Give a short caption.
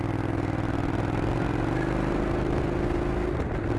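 Honda NC700's parallel-twin engine running at a steady riding speed, its pitch rising and falling a little, under wind rush and tyre noise from a gravel track.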